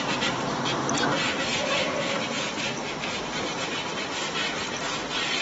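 Fingertips rubbing and pressing a decal's transfer film down onto a painted motorcycle fuel tank: faint scratchy rubbing made of many small ticks, with a firmer rub shortly before the end.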